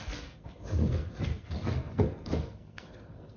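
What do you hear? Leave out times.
Hands folding and pressing a soft wheat bread dough on a floured silicone baking mat.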